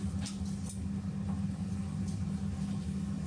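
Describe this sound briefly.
Extractor hood fan switching on and running with a steady low hum, drawing off the grill smoke. Over it come a few short crackles and clicks as pork chops are laid on the hot grate with tongs.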